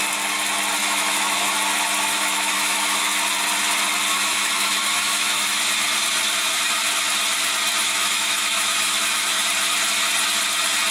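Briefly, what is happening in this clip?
A 200 W DC treadmill motor belt-driving a lathe milling attachment's spindle, running up in speed as its speed controller is turned up: the whine rises in pitch and gets louder through most of the stretch, the spindle going from about 800 to about 1280 rpm. A steady hum sits underneath.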